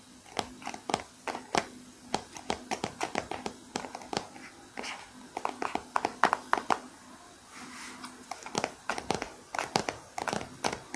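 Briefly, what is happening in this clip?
Fingertips and nails tapping and scratching on the glossy cardboard cover of an origami kit book.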